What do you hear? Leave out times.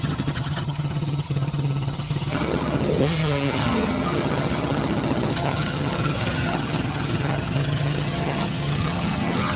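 Enduro dirt bike engines running close by, first idling with a quick, even beat.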